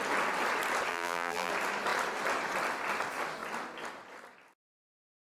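Audience applauding, a dense patter of many hands clapping that fades and cuts off about four and a half seconds in.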